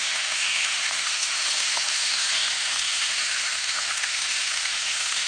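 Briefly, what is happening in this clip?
Whole yellowtail snapper frying in hot oil in a pan: a steady sizzle with many small crackling pops.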